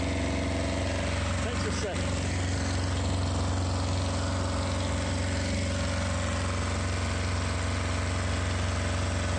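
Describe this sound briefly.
Rigmaster APU's small diesel engine running steadily at close range, after a burned-out fuse in its fan circuit was replaced.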